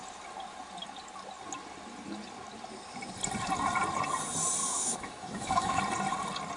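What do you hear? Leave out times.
Scuba diver breathing through a demand-valve regulator underwater.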